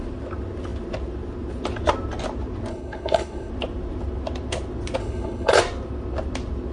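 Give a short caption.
Nylon-and-metal body parts of a toy gel blaster being handled and fitted back together: scattered small plastic clicks and rattles.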